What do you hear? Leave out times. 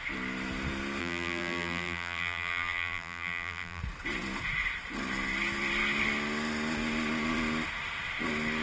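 125cc two-stroke enduro motorcycle engine under way, its pitch climbing again and again as it revs through each gear and dropping at every shift or throttle lift. A low wind rumble on the helmet-mounted microphone runs beneath it.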